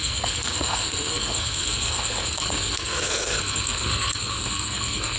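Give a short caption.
Hand-eating sounds: fingers tearing a whole curried fish and mashing it into turmeric rice.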